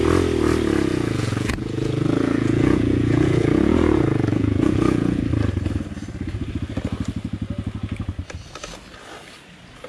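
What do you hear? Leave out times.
Motorcycle engine running under changing throttle, its pitch rising and falling again and again as it is ridden.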